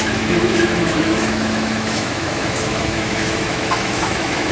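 Steady hum of workshop machinery with a few faint clicks.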